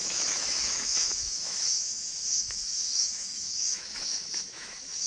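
Steady high-pitched chorus of insects trilling in a tropical garden, pulsing slightly, with a few faint rustles.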